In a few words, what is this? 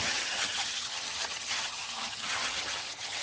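plastic bag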